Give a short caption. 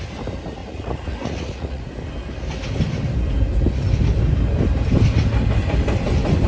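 Double-stack intermodal freight train rolling past.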